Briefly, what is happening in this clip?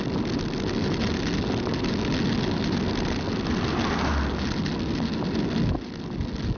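Wind buffeting the microphone on a bicycle coasting fast downhill on tarmac, a steady low rushing with tyre rumble underneath.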